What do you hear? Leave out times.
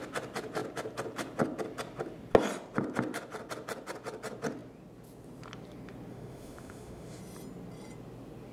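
Chef's knife mincing garlic on a wooden cutting board.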